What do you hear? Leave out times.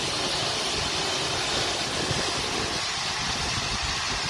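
Steady, even roar of aircraft turbine noise on an airport apron, from a parked Ilyushin Il-76 military transport plane.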